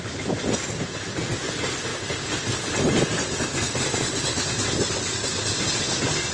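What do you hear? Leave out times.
Heavy freight train of open gondola wagons rolling past.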